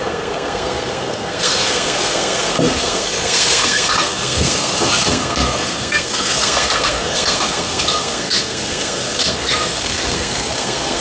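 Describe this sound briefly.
Pork frying in a smoking-hot wok over a gas jet wok burner.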